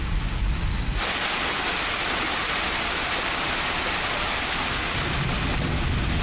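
Thunderstorm: a steady hiss of rain that sets in abruptly about a second in, with a low rumble of thunder building near the end.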